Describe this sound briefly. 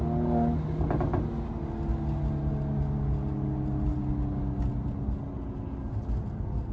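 Mercedes-AMG C43's engine and exhaust while driving.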